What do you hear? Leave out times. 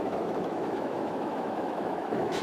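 Four-horse chariot teams galloping: a dense, steady din of pounding hooves and rolling chariot wheels on a sand track.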